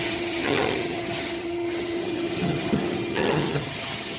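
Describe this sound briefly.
Scattered clicks and knocks of hands handling and fitting a car door latch and lock actuator assembly inside a rear door, over a steady hiss.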